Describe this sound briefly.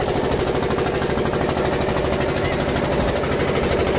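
Diesel engine running steadily with rapid, even firing pulses, driving a belt-driven sugarcane roller crusher.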